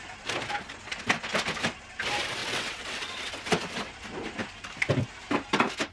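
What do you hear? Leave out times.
Plastic packaging rustling and crinkling in irregular bursts as protective wrap is pulled off and out of a new fridge, with a few sharp knocks of handling.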